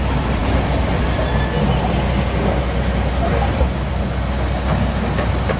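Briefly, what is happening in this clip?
Steady running rumble of a miniature toy train, heard from a seat in its open-sided passenger carriage.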